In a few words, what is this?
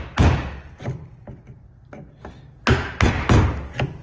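chisel and mallet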